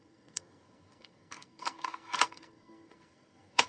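Airsoft pistol pushed into a vacuum-moulded kydex holster: a scraping rustle of plastic around the middle, then two sharp clicks near the end as it snaps into the holster's retention.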